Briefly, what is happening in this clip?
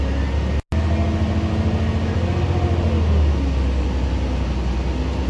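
Inside a moving city bus: a steady, loud low rumble of engine and road.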